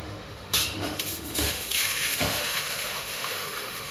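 Pale cooking liquid poured steadily from a container through a fine-mesh sieve into a stainless-steel pot, splashing, with a couple of brief knocks along the way.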